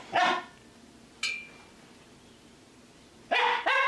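Finnish Spitz barking in short, sharp barks: two close together at the start and two more about three and a half seconds in.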